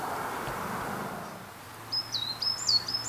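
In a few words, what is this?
bird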